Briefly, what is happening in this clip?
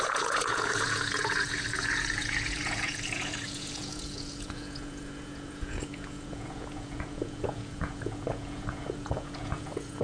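Carbonated mineral water poured from a plastic bottle into a cut-glass tumbler.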